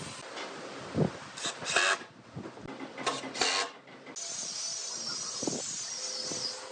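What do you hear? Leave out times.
Woodworking tools working wood in a series of short clips that change abruptly.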